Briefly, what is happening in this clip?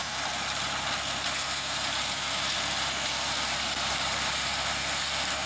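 Landini 10000 tractor running steadily under load while driving a Kirchner flail mulcher through tall dry weeds. The sound grows slowly louder as the tractor comes closer.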